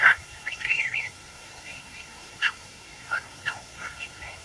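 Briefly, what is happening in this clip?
Grey francolins (grey partridges) calling faintly: a string of short, quickly wavering squeaky chirps, some in quick clusters.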